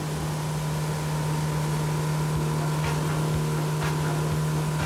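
Outboard motor running steadily at speed on a motorboat, a constant drone over the rush of wind and water spray. Light knocks come about once a second in the second half.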